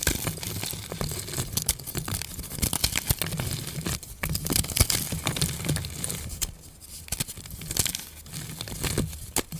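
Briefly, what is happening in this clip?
Plain white gym chalk blocks crushed and crumbled between bare hands: dense crunching and crackling as the chalk breaks into chunks and powder, coming in squeezes with short pauses between them.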